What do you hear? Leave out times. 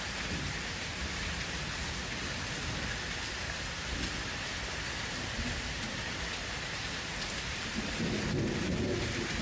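Steady rain falling on a pool's water surface, an even hiss.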